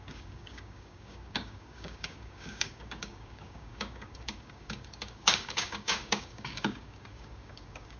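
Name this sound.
cordless drill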